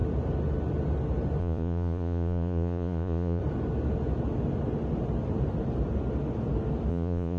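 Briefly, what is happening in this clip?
Steady in-flight cabin noise of a jet airliner: a constant low engine and airflow roar.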